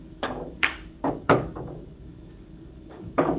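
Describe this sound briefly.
Billiard balls on a pin-billiards (keglebillard) table clicking against each other and knocking off the cushions after a shot.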